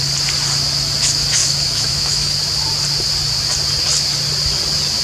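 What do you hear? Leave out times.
Steady high-pitched drone of insects, with a few faint short chirps on top.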